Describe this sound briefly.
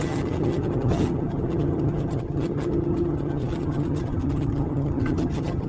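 Eating by hand: fingers tearing crisp fried mullet and pressing rice and vegetables on a plate, giving small crackles and scratchy rustles. A steady low hum runs underneath.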